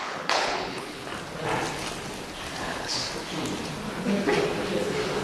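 A man's voice speaking in a reverberant hall, with a few knocks.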